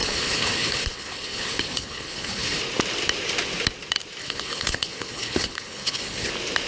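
Hail and heavy rain pelting down: a steady hiss broken by many sharp, irregular ticks of hailstones striking, thickest a little past the middle.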